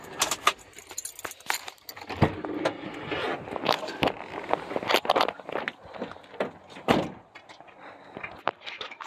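Irregular clicks, knocks and rattles of handling around a truck: keys jangling and the cab door being worked, with a heavier thump about seven seconds in.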